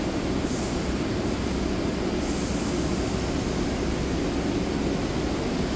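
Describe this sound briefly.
R62A subway train rolling along a station platform: a steady, loud rumble of steel wheels on rail.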